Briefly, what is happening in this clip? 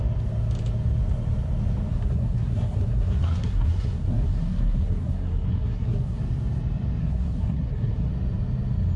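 Inside a MAN Lion's City A39 double-decker city bus under way: a steady, loud low rumble of engine and road noise, with a few faint knocks and rattles.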